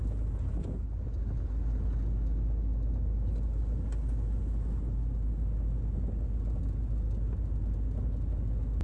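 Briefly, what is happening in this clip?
A vehicle engine running steadily with tyre noise as it drives along a snowy gravel track: a constant low drone, with a few brief knocks from bumps along the way.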